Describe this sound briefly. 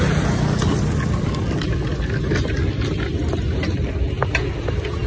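Steady low outdoor rumble with a few faint clicks.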